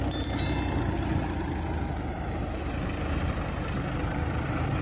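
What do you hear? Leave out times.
Sonalika Tiger 55 4WD tractor's diesel engine running steadily under load while it pulls a rotary tiller through deep mud and water.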